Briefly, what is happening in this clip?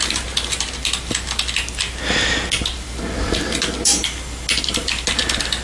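Computer keyboard typing: quick, irregular keystrokes as a couple of sentences are typed out, over a faint steady low hum.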